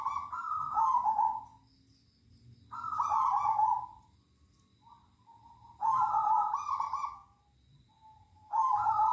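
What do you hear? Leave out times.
Zebra doves (perkutut) cooing in turn, answering one another.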